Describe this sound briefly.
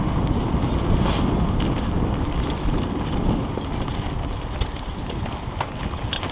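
Wind buffeting an action camera's microphone while a mountain bike rolls along a dirt trail.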